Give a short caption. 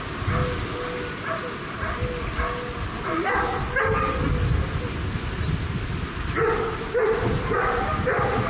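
A dog barking in bouts of several quick barks, with short pauses between the bouts.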